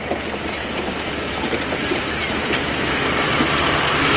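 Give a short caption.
Jeep Wrangler's engine running as it drives down a dirt road toward the listener, growing steadily louder as it approaches. Small crackles of tyres on the dirt run underneath.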